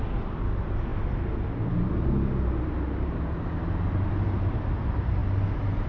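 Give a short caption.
Road traffic on a city street: cars and other vehicles passing steadily.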